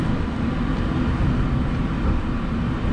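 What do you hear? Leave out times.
Steady low rumble inside the cockpit of a Boeing 737-800 taxiing, with its engines at idle thrust, and a few faint steady tones above the rumble.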